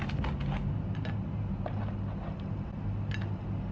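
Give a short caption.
Chef's knife cutting through crisp baked pizza crust onto a plastic cutting board: a series of sharp cracks and taps.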